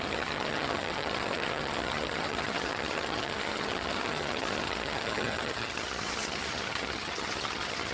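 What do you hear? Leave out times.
Sichuan Chapagetti noodles and pork sizzling steadily in sauce in a wide black griddle pan, a dense, even crackle.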